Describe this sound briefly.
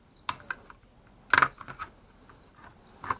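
Hands handling a Bosch AL 60 DV 2425 charger's circuit board and black plastic housing with a screwdriver: scattered sharp plastic clicks and knocks, with bursts of scraping and rattling.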